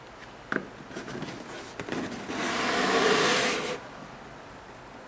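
Cardboard shoebox being opened: a single tap and some handling, then a scraping rub lasting about a second and a half as the cardboard lid slides off the box.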